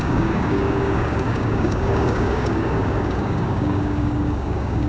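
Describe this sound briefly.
Steady wind rush and road rumble on a body-worn action camera's microphone while riding an electric moped along a paved path, with a few short, faint tones now and then.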